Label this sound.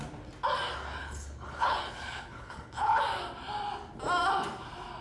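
voice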